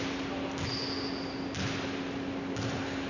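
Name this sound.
basketball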